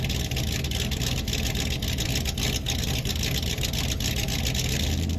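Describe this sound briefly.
A 1996 Ford F-150's 5.0-litre V8 with an aftermarket camshaft running at idle after a cold start.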